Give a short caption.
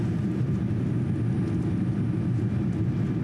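Steady cabin noise of a Boeing 787-8 airliner in flight: a deep, even rush of airflow and engines.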